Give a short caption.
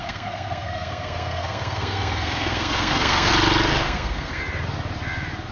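Motorcycle passing close by.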